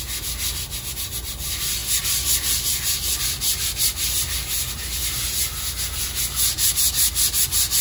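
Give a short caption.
Gloved hand scrubbing matte prep paste into a wet epoxy-coated tumbler, a steady run of quick rubbing strokes.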